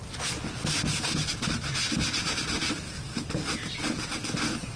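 A soapy sponge scrubbing over a greased black leather mountain boot, in a series of short, irregular rubbing strokes, several a second.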